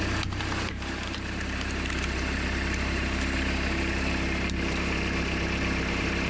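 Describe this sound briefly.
Engine of a homemade tractor running steadily, driving the hydraulics of a tractor-mounted log splitter; its note shifts a few times.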